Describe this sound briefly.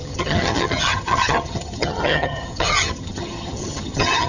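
Pancakes sizzling on a griddle, with a spatula scraping and knocking against the griddle surface several times.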